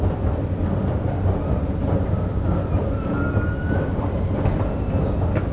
Howling escalators, Hradčanská
Howling escalators in Hradčanská metro station.
25 June 2011